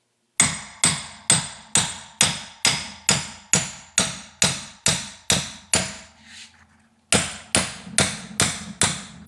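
Hammer blows on a drift, driving the old kingpin bushing out of an early Ford spindle: sharp metal-on-metal strikes at a steady pace of about two a second, with a faint ringing between them. The blows stop for about a second a little past halfway, then start again at the same pace.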